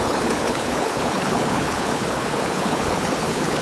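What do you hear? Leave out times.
Muddy water rushing steadily through the breach it is eroding in a small earthen landslide-dam model, a continuous rushing flow carrying soil and gravel.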